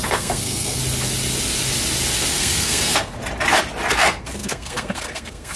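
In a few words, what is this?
hose water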